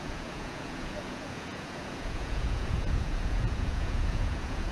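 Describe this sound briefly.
Steady rushing of a river waterfall, white water pouring over a low falls.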